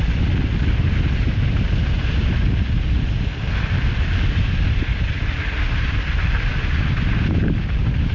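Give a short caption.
Wind buffeting the microphone over the rolling of mountain bike tyres on loose dirt and gravel, as one steady rushing noise.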